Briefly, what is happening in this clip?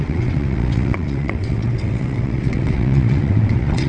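Busy street food stall ambience.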